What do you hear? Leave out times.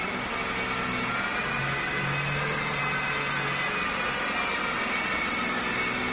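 Mitsubishi Fuso 220 PS diesel truck engine working hard at low speed under load on mud, its pitch stepping up and down with the throttle, with a steady high whine above it.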